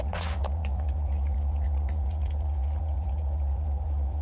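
Cats crunching dry kibble, a cluster of sharp crunches in the first second and a few faint ticks after. A steady low hum runs underneath.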